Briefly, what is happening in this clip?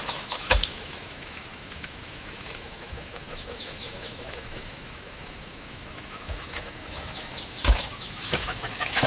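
Hammering, most likely on wood.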